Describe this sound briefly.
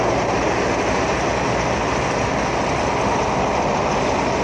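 Road traffic passing close by, vehicles going by one after another so that the noise swells and fades several times over a steady background of engine hum.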